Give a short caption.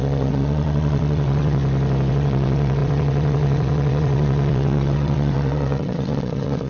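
Nissan 370Z's 3.7-litre V6 idling steadily on its first run after a turbo kit install.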